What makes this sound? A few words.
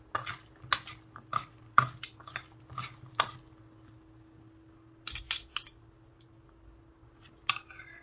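spoons and bowl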